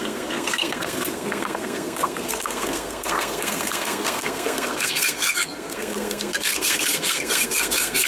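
Water splashing in a shallow rocky stream as bare feet wade and hands work in the water: quick irregular splashes that come in two denser runs in the second half, over the steady rush of flowing water.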